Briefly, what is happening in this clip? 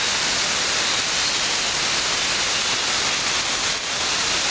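Shortwave static and hiss from a Perseus SDR receiver left tuned to 6285 kHz after the pirate station's carrier has gone off the air.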